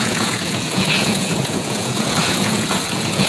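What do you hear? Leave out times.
HO-scale slot cars running on the track: a steady high whirring of small electric motors with a light, continuous mechanical rattle.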